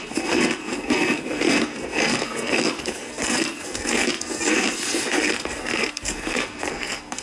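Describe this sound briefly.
Close-miked chewing of crunchy cornstarch.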